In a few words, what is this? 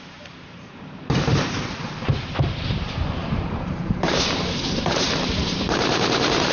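machine gun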